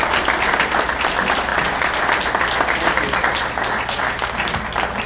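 Small audience applauding, many hands clapping steadily, easing off near the end.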